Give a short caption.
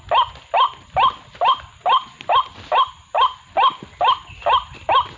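White-breasted waterhen calls.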